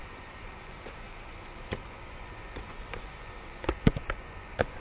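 Scattered sharp clicks of a computer mouse and keyboard over a steady microphone hiss, with a cluster of clicks about three and a half to four and a half seconds in as ad code is pasted into the editor.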